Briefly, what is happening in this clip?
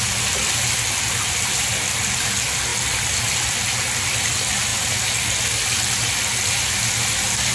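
Bathroom sink tap left running, a steady even hiss of water.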